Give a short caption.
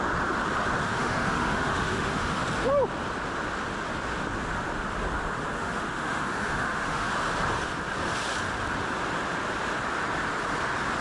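Steady, muffled rushing of whitewater around a canoe running through a rapid.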